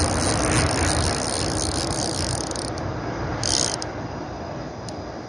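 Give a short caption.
Insects, crickets or similar, chirring in a steady high-pitched band that starts and stops abruptly several times, over a soft outdoor hiss.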